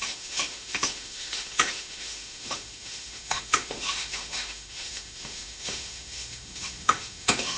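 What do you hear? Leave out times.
Cooked rice frying in hot oil in a metal pan, with a steady sizzle and the spatula scraping and knocking irregularly against the pan as the rice is stirred.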